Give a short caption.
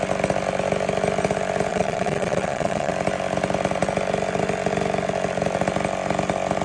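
Vintage McCulloch MAC 10-10 two-stroke chainsaw idling while the low-speed circuit of its carburetor is adjusted.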